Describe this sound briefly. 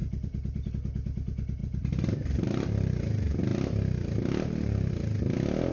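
Royal Enfield Meteor 350's single-cylinder engine, fitted with a Kent camshaft, idling through a Red Rooster exhaust.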